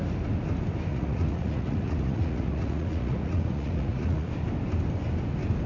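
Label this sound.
steam engine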